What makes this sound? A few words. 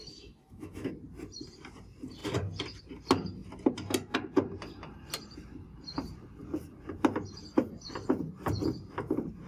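screwdriver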